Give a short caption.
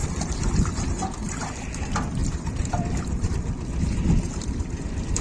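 Shallow pond water splashing and trickling as fish are picked by hand from a seine net into plastic baskets, with small scattered splashes and knocks.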